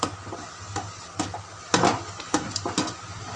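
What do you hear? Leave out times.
Slotted steel spoon stirring semolina into an aluminium pot of boiling liquid, knocking and scraping against the pot's sides in irregular clinks.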